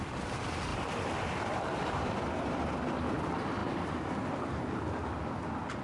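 A vehicle passing by: a rush of noise that swells to its loudest about two and a half seconds in and then fades away.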